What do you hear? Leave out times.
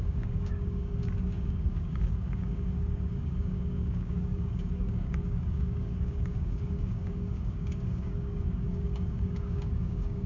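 Cabin noise of an Airbus A330-300 rolling along a wet runway after touchdown: a heavy, steady rumble of engines and wheels that slowly eases as the aircraft slows.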